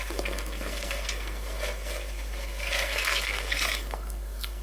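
Popcorn rustling and crunching in a glass bowl as the bowl is tipped and shaken and popcorn spills out, with a denser cluster of rustles about two and a half to three and a half seconds in.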